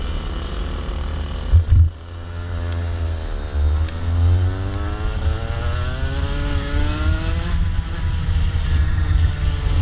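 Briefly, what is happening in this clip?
Racing kart engine heard from on board, its pitch climbing repeatedly as it accelerates and dropping away between climbs, over a low rumble of wind and vibration.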